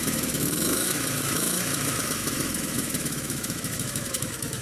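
Motorcycle engine running, louder for the first couple of seconds and then settling into a steady run.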